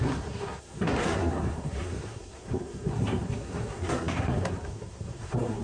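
Irregular knocks and clunks of a dryer drum and its sheet-metal brackets being handled and fitted into the cabinet. The loudest clunk comes about a second in.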